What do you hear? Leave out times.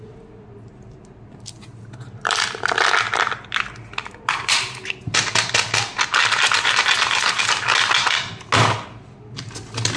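Plastic candy packaging crinkling and tearing as a small mint-candy pack is unwrapped, in several separate bursts. Sharp clicks and taps of hard plastic fall between them.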